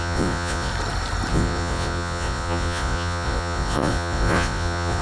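Chicken curry simmering in a pan while a wooden spoon stirs it: a faint steady bubbling hiss with a few light clicks and knocks, the sharpest about four seconds in.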